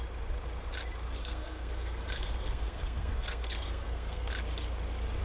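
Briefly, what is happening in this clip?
SU45 diesel locomotive approaching in the distance.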